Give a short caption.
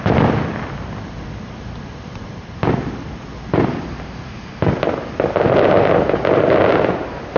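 Fireworks shells going off.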